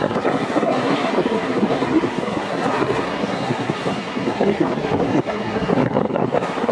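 San Francisco cable car running past close by on its street tracks, a steady rattling rumble of wheels on rail and the moving cable in the slot.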